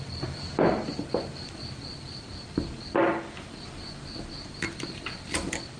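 Wooden chopsticks knocking and scraping against a ceramic bowl while pulling apart a fried crab ball: two sharp clinks with a short ring, about a second in and about three seconds in, with lighter taps after. A steady high trill runs underneath.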